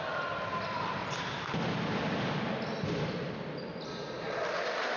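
Basketball bouncing on the court during a game: two heavy thuds about a second and a half apart, over steady noise in a large hall.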